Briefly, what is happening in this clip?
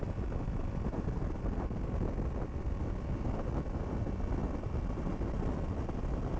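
2025 Indian Scout 101's 1250 cc V-twin running on the highway under heavy wind rush.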